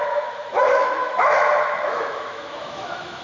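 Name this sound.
dog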